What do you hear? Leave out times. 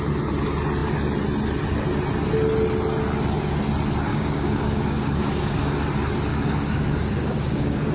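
Helicopter running on the ground with its rotor turning: a steady, loud engine hum with a fast low beating of the blades.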